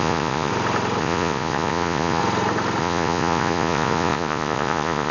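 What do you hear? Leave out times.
Motor-driven mincer-style grinding mill running steadily under load while it grinds a chili mixture for sambal, a constant even drone with no breaks.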